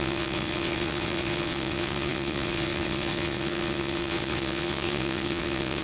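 Steady machine hum with one constant tone, unchanging throughout.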